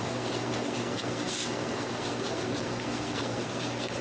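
Pen writing on paper: faint scratching strokes, one a little louder about one and a half seconds in.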